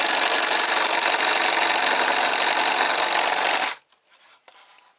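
Oscillating-toothbrush motor buzzing steadily as it turns a cam that waggles a bamboo-skewer flipper arm on a polystyrene toy paddle boat; the buzz cuts off suddenly about four seconds in.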